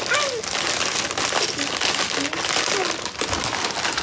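Plastic chip bag crinkling in the hands, in a run of irregular crackles as it is pulled open and handled.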